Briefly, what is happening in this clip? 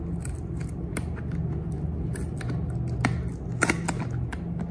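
A Dove Original soap bar's paperboard box being handled and opened: scattered taps and crinkles.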